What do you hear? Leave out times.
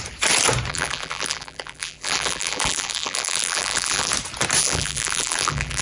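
Clear plastic sleeve crinkling and a paper booklet rustling as the booklet is pulled out of the sleeve and laid down.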